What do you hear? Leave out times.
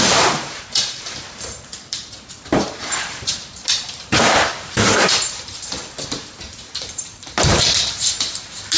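Irregular knocks, thumps and scuffs of an animal blundering about. In the later part a dog with a box stuck over its head stumbles backwards across a laminate floor.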